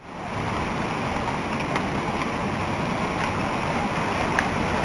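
Steady rushing of tsunami floodwater churning through wrecked houses, fading in over the first second, with a few faint sharp cracks of breaking timber.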